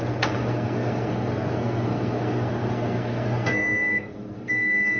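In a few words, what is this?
microwave oven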